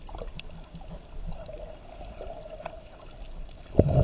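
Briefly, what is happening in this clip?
Underwater sound of shallow seawater, muffled through a camera's waterproof housing: sloshing and gurgling surge.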